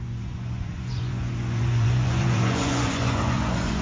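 A motor vehicle passing: its engine hum and tyre noise swell to a peak about two to three seconds in, then ease off.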